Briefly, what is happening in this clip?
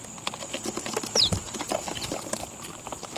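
Birds feeding on scattered seed: irregular light pecking taps and scuffling, with a few short high chirps and occasional soft thuds, over a steady high-pitched hiss.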